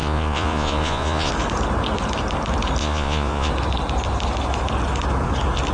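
Squirrel gnawing and chewing food: a quick, irregular run of small clicks and crackles over a steady low background rumble.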